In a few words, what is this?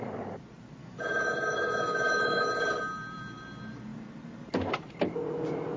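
telephone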